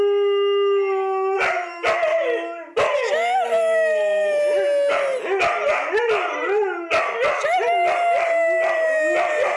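Two Siberian huskies, an adult and its young son, howling together: a long steady howl to begin, then overlapping howls that bend up and down in pitch, with another long held note near the end.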